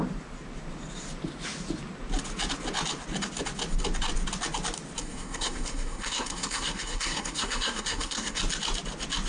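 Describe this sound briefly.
Wooden stylus scratching the black coating off a scratch-art page in many quick, short strokes.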